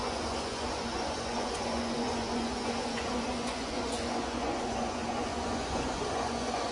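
Steady mechanical whir of a continuous rotary carbonization furnace plant running, with a constant low hum and a few light clinks.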